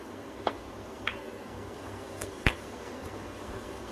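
Near-quiet snooker arena with a few faint clicks of snooker balls, the sharpest about two-thirds of the way through.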